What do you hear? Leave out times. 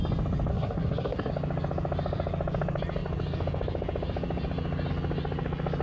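Robinson R44 helicopter running.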